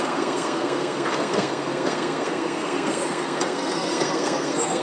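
Steady running noise heard inside a bus: engine hum and cabin rumble. A few faint high squeaks come in the second half.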